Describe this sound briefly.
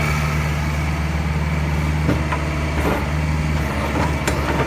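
Yanmar ViO50 mini excavator's four-cylinder diesel engine running steadily as the machine swings its upper body and moves on its tracks.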